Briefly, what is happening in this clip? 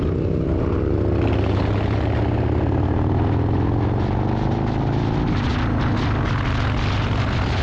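Harley-Davidson Dyna Low Rider's air-cooled V-twin engine running under way.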